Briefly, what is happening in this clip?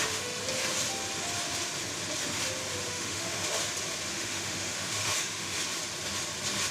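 Eggplant and minced meat sizzling in a hot wok, with a wooden spatula scraping and knocking against the pan as the food is stir-fried.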